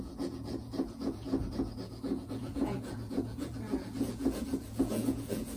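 Small serrated pumpkin-carving saws sawing back and forth through pumpkin rind and flesh, a rapid run of short rasping strokes that grows busier in the second half.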